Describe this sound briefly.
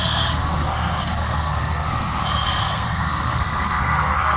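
Outdoor ambience.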